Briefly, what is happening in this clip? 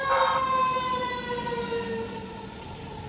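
Fire engine's siren wailing.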